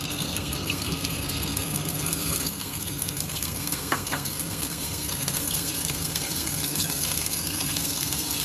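Steady rushing kitchen background noise with a low hum underneath, and a faint tick about three and a half seconds in.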